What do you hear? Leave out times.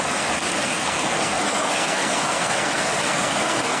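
Small woodland brook running over rocks and little cascades, a steady rushing of water.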